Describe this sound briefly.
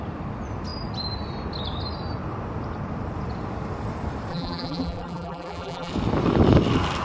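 Birds chirping over a steady outdoor background noise.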